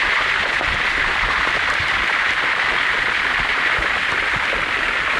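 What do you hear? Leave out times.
A steady hiss.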